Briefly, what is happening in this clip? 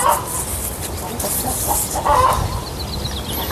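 Chickens clucking faintly now and then.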